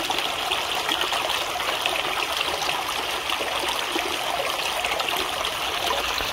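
Small trout creek running over its stones: a steady, even trickle and rush of flowing water.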